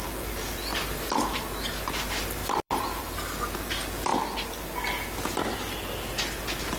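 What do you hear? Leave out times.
Tennis ball struck back and forth with racquets in a baseline rally on a clay court.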